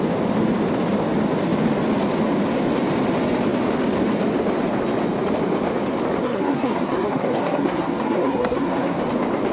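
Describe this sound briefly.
KA 945, a KA-class 4-8-4 steam locomotive, and its train crossing a steel viaduct.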